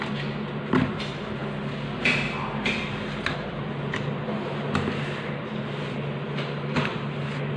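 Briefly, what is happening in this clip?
A plastic circle template and paper handled on a tabletop: about six light knocks and rustles.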